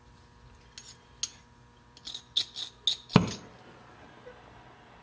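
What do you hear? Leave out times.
Small hard objects handled on a workbench.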